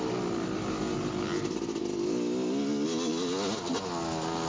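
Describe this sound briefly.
Several motocross bikes running on the track at once, their engines revving up and dropping off over and over in overlapping rising and falling pitches.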